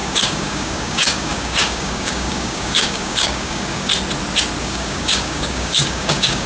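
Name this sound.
plastic glove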